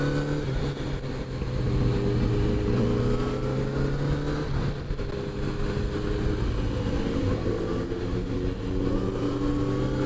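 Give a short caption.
Kawasaki inline-four motorcycle engine under way, accelerating and shifting up several times: the pitch climbs with each pull and drops back at each gear change.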